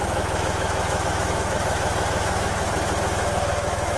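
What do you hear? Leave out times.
Yamaha D201KH marine diesel engine running steadily, first at idle.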